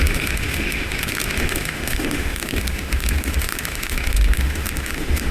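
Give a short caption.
Snowboard sliding over fresh snow: a steady scraping hiss with many small crackles, and wind rumbling on the microphone.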